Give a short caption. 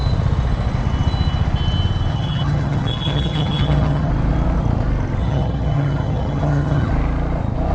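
Royal Enfield Classic 350's single-cylinder engine running steadily as the motorcycle rides through town traffic, picked up by a camera on the rider's helmet.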